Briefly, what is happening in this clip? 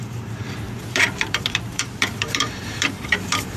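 Ratchet spanner clicking in short, irregular runs of sharp metallic ticks while the fuel pipe nut on a diesel engine's unit pump is undone, over a low steady hum.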